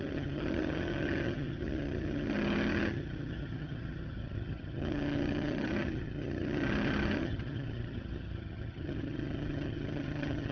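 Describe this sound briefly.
All-terrain vehicle engine running under throttle as it is ridden over a rough dirt trail, its pitch climbing and dropping back again several times, with a few brief louder knocks and rattles.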